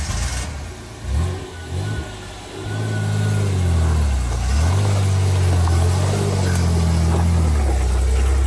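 Off-road truck's engine revving under load, its pitch rising and falling a few times, then held at steady high revs from about two and a half seconds in.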